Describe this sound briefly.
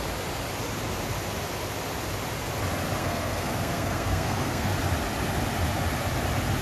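Mountain stream rushing over rocks and a small cascade.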